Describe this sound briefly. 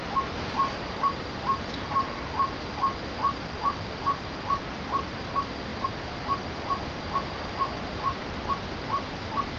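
White-breasted waterhen calling.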